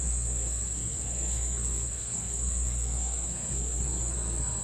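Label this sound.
insects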